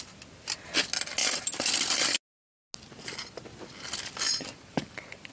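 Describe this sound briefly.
Rusty steel 110 Conibear body-grip trap being handled and set by hand.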